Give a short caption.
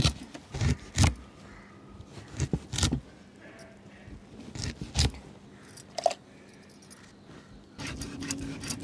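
Knife cutting and peeling tender green jackfruit over a woven bamboo basket: a long run of irregular slicing, scraping and knocking strokes as the blade works through the rind and hits the basket.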